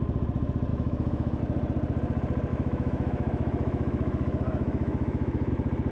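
Cub Cadet 147 garden tractor's single-cylinder engine running steadily with a rapid, even firing beat.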